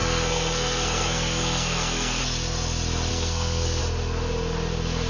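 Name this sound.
chop saw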